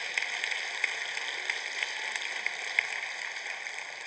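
A large congregation applauding softly, many scattered claps blending into a steady patter that tapers off near the end.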